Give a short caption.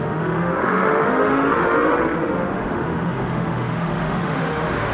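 Boeing 787-9 jet airliner passing overhead on its descent to land, a steady engine rumble with slowly falling tones.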